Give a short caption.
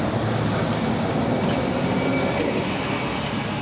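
City road traffic: cars and buses running through a junction.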